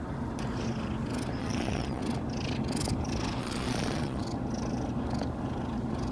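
A white mixed-breed kitten purring steadily, a continuous low rumble close to the microphone. Brief scratchy rustles come through from about a half to four and a half seconds in.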